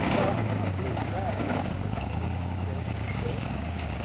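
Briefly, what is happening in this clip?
Rock crawler buggy's engine running at low speed, its revs rising and falling several times as it crawls over the rocks.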